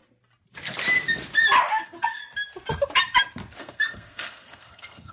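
Two dogs play-fighting: a burst of high-pitched yips and barks starts about half a second in, mixed with knocks from their scuffling, and dies down near the end.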